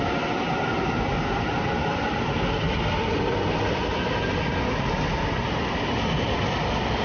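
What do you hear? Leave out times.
Hyundai Rotem EMU900 electric multiple unit accelerating away from a station platform: its traction motors whine in several rising tones over the rumble of wheels on rail.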